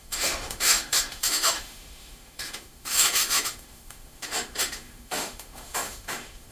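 Metal spatula and fork scraping and tapping against a frying pan while an omelette is pushed into shape, in irregular strokes that thin out toward the end.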